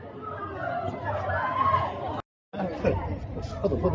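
Chatter of several men's voices talking at once, broken by a moment of dead silence about two and a half seconds in.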